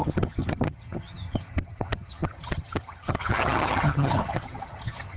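Water sloshing and splashing around a person wading deep in a muddy canal, with scattered sharp clicks and a couple of louder splashes near the middle and end.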